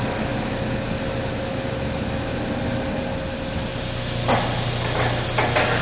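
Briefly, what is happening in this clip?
Needle bearing insert machine at work.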